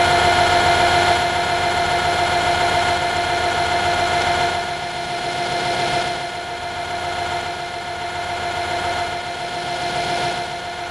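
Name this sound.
lathe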